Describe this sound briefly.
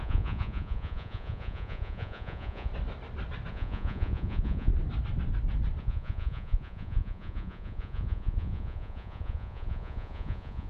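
Steam locomotive R707 and its train of heritage passenger carriages passing at speed. A heavy, steady rumble with steel wheels clicking rapidly over the rail joints.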